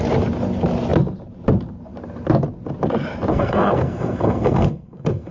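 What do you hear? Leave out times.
Plastic retaining clips of a 2018 Nissan Rogue's driver's door trim panel popping loose as the panel is pulled off the door: about six or seven sharp snaps spread out, with the panel scraping and rustling between them.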